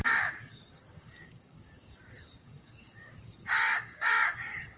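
Crow cawing: one harsh caw right at the start, then two more in quick succession about four seconds in.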